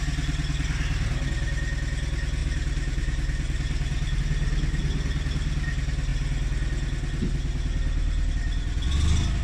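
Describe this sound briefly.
Invacar Model 70's air-cooled flat-twin engine running at a fast idle, held there by a slightly sticky throttle.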